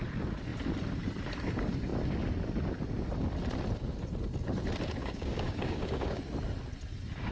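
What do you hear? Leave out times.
Wind buffeting a chest-mounted GoPro's microphone as a mountain bike rolls along a dirt singletrack: a loud, steady rumble, mixed with the tyres and bike rattling over the trail.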